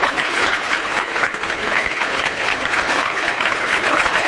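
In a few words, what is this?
applause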